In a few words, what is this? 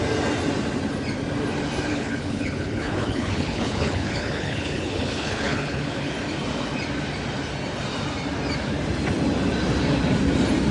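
freight train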